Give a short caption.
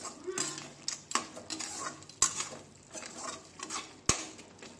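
A perforated metal skimmer ladle stirring thick snail curry in a metal kadai, with repeated sharp clinks and scrapes of metal on the pan.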